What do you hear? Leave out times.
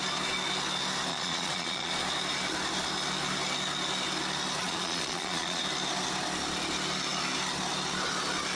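Jansen HSM-60 flail mower's 8 HP single-cylinder gasoline engine running steadily, driving its flail rotor through tall grass.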